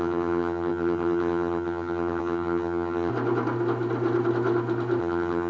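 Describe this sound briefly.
Benchtop drill press running unloaded: a steady motor hum and whir that does not change.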